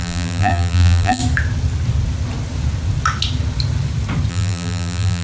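Bath bomb fizzing in bathwater: faint scattered pops and drip-like ticks, several close together in the first second and a half and a few more around three to four seconds in, over a low steady hum.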